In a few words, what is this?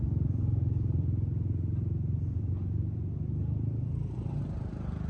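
motorcycle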